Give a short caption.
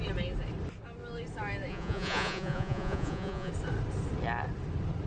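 Steady low road and engine rumble inside a moving car.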